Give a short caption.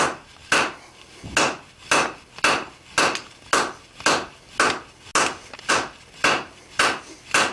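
Hand hammer striking red-hot steel on an anvil.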